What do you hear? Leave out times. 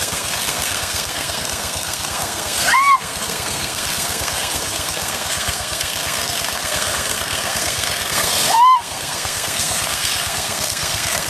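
Shallow forest stream running steadily.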